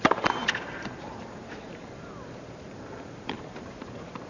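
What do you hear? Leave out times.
Tennis ball impacts on racquet and hard court.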